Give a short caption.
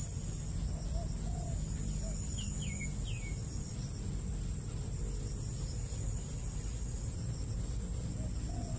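Insects, crickets or cicadas, keep up a steady high-pitched drone.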